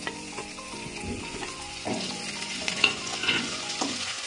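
Sliced onions and green chillies sizzling in hot oil in a kadhai, stirred with a wooden spatula that scrapes and taps against the pan now and then.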